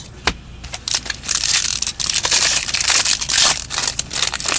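Foil trading-card pack wrapper crinkling and crackling as gloved hands handle it, in a dense run of short crackles.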